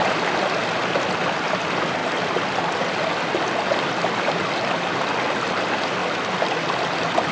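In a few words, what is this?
stream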